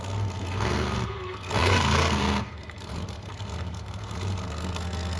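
Monster truck engine revving in uneven throttle bursts as the truck balances upright on its rear wheels, with one louder full-throttle burst about two seconds in.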